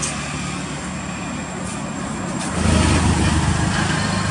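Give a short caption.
Road traffic in the background.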